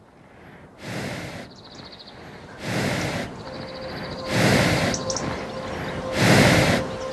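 A horse breathing out through its nostrils: four slow breaths, about one every two seconds, each a little louder than the last.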